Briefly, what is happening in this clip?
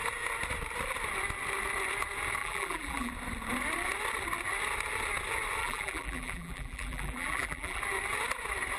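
Carcross buggy's motorcycle engine running hard, close up, its pitch dropping and climbing back about half a dozen times as the driver lifts off and accelerates again through the corners.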